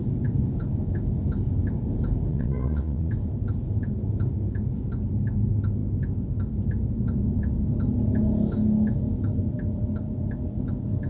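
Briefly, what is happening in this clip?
Street traffic passing: a steady low rumble of car and motorcycle engines and tyres, swelling as vehicles go by, with a faint steady quick ticking throughout.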